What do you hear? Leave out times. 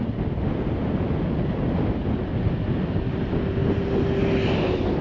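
Wind buffeting the microphone on a moving motorcycle, with the bike's engine running underneath as a steady rumble.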